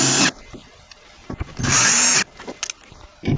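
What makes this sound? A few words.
cordless drill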